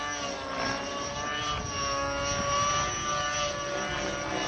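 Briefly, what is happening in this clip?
Align T-Rex 600N nitro RC helicopter flying aerobatics: its glow engine and spinning rotors give a continuous high whine whose pitch dips and recovers several times as it manoeuvres.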